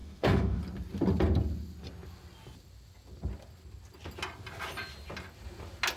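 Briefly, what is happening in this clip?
Metal parts of a car's brake pedal assembly and master cylinders knocked and handled by hand under the dashboard.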